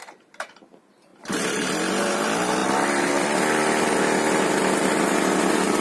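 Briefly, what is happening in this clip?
Fuxtec MFS520 52 cc two-stroke brush cutter pull-started after standing all winter.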